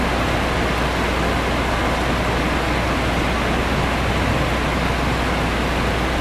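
Heavy rain falling steadily during a thunderstorm, an even hiss that does not change.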